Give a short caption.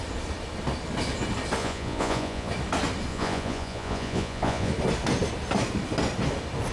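Wheels of the Brindavan Express coaches clattering over rail joints and points, heard from aboard the train.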